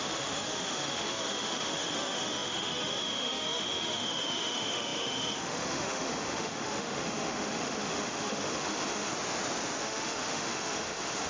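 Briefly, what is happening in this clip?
Steady loud wind rush and propeller noise heard from the onboard camera of a Bixler foam RC plane in flight. Over it runs a faint high whine from the electric pusher motor.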